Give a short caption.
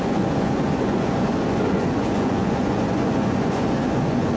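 JR East 701 series electric train heard from inside the passenger car, running at a steady speed: an even rumble of wheels on rail with a few steady tones on top.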